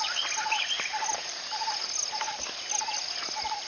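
Wild outdoor ambience: an animal repeats a short, rapid trilling call about twice a second over a steady high insect drone, with scattered bird chirps.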